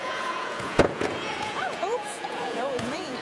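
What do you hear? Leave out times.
Spectators talking and calling out in a gymnasium while a basketball bounces on the court floor.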